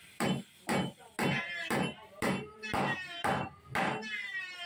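Hammer blows on the long wooden beam of a wooden plow, about two a second, each followed by a short ringing. Nine strikes in all, stopping about four seconds in.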